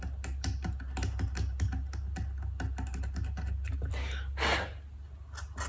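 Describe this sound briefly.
Craft knife blade picking and scraping under lifted veneer, a rapid run of small ticks and scratches as old putty is dug out.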